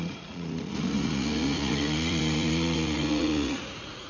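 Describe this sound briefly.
Small single-engine home-built motorbike running and being ridden, its pitch rising and falling again and again as the throttle is opened and closed.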